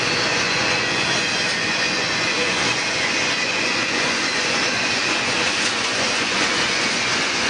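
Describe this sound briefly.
Intermodal freight train's container and trailer cars rolling steadily past at speed: a continuous noise of steel wheels running on the rails.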